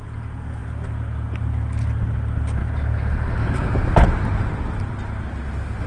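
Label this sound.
car engine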